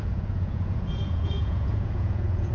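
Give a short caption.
Auto-rickshaw engine running steadily as it drives through town traffic, heard from inside the open cabin. Vehicle horns toot briefly several times.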